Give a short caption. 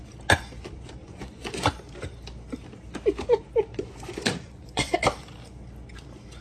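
A person tasting something with a bit of kick: a few sharp short coughs and mouth noises.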